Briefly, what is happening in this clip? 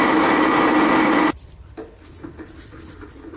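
Light clicks and handling of small metal parts.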